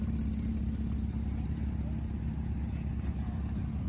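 A car engine idling steadily: a loud, even low hum that does not change.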